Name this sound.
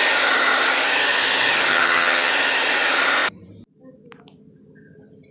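spray paint can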